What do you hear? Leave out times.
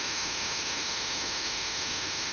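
Bacon strips sizzling steadily in a frying pan, the fat spattering as they fry.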